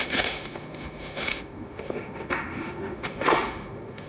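Clear plastic shrink wrap being picked at and peeled off a cardboard box, crinkling through the first second and a half with small scattered ticks after, then one sharp snap about three and a half seconds in as the box lid comes off.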